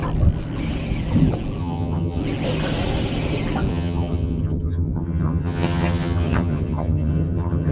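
Spinning reel being worked while playing a hooked fish on a light rod: scattered mechanical clicks and ratcheting from the reel, thickest in the second half, over steady wind and water noise.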